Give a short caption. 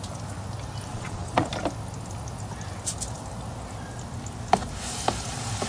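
Processed shallot, onion, ginger and garlic paste sizzling as it fries in hot canola oil in a large aluminium wok.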